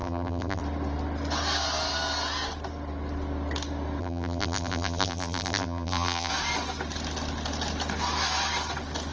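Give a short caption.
Tracked excavator fitted with a tree-harvester head working.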